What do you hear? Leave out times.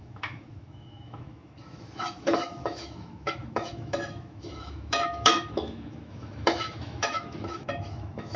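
Wooden spatula stirring desiccated coconut in a nonstick frying pan, scraping and knocking against the pan. A few light taps come first.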